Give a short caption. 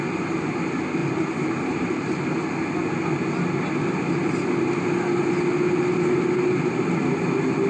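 Inside the cabin of a Boeing 747 after landing: the engines' steady hum and rumble as the jet slows on the runway and turns off to taxi.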